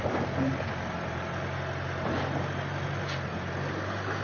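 Tata backhoe loader's diesel engine running steadily at low revs, with a couple of faint clicks about halfway through.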